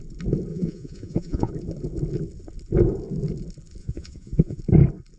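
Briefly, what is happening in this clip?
Water sloshing and gurgling.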